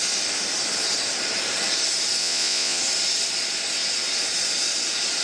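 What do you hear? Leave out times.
Eurocopter EC135 air-ambulance helicopter running on the ground with its rotor turning.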